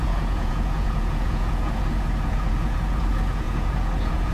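Fire engine idling with a steady low rumble.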